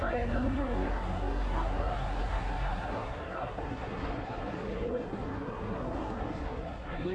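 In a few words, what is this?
boat engine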